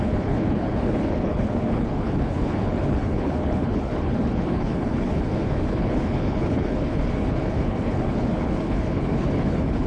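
Steady wind and road noise from a Bajaj Pulsar NS200 motorcycle cruising at highway speed, around 70 km/h, with its single-cylinder engine running underneath.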